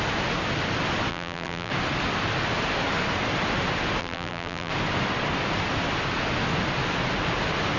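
Steady rushing of turbulent water, an even, unbroken noise with no change in level.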